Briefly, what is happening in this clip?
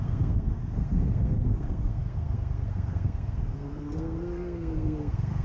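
Motorcycle engine running under a heavy rumble of wind on the helmet-mounted microphone as the bike rides slowly.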